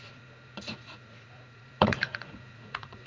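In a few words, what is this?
handling noise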